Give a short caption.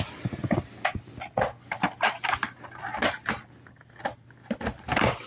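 Handling noise as the recording phone is covered and moved about: irregular clicks and scratchy rustles of fingers and material rubbing over the microphone.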